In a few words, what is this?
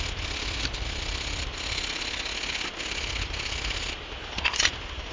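wire brush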